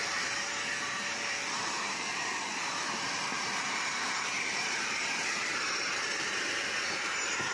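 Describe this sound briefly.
Deerma DX115C handheld corded vacuum cleaner running steadily while sucking dust from a car's floor mat.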